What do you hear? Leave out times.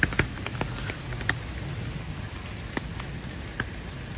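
Light rain falling.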